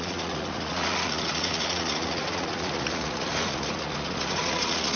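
Asphalt paver's diesel engine running steadily close by: a constant low drone with a broad mechanical noise over it.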